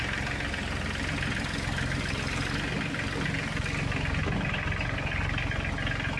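Tractor engine idling steadily with an even, fast low chug. A brief knock sounds about four and a half seconds in.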